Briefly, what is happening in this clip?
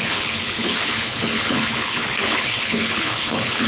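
Chicken pieces and ginger-garlic paste sizzling steadily in hot oil in a metal kadai as they are browned.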